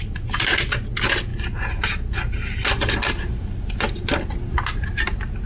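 Light, irregular clicks, taps and short scrapes of plastic and glass being handled: a tempered-glass screen protector and its clear plastic alignment tray, about a dozen small knocks spread out over several seconds.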